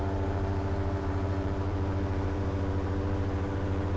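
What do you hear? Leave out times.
Chinook ultralight's HKS 700E two-cylinder four-stroke engine running loud and steady at constant cruise power in flight, heard from inside the cockpit, with no change in pitch.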